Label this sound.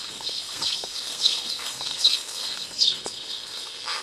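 bird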